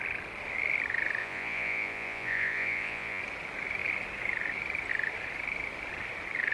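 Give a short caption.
A chorus of frogs calling from flooded rice paddies: many overlapping, fairly high-pitched croaks repeating without a break.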